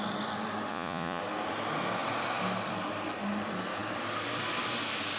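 Twelve small 10 cc O.S. four-stroke model engines on a large RC Dornier Do X scale flying boat, running together as a steady drone while the model flies a low pass.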